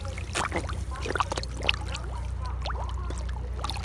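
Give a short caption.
A crowd of carp gulping and slurping at the water surface with gaping mouths: a dense, irregular run of wet smacks, sucks and small splashes, over a steady low rumble.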